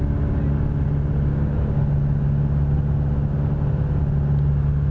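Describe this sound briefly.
Single-engine light aircraft's piston engine and propeller droning steadily, heard from inside the cabin in flight.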